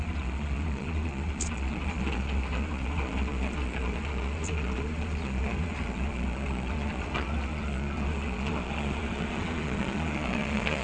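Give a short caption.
Caterpillar E120 tracked excavator's diesel engine running steadily, with a few faint clicks over it.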